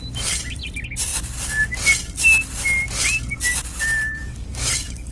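A tiny metal shovel scooping dry rice grains and tipping them into a plastic toy trolley bed, a short hissing scrape about every half second, with a run of short whistled notes over it in the first few seconds.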